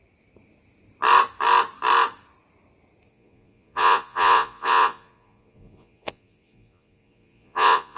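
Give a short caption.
Raven calling.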